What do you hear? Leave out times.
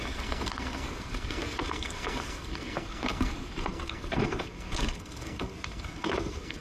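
Mountain bike moving over a rough bush track: irregular clicks, knocks and crackles from the tyres on gravel and sticks and from the bike rattling.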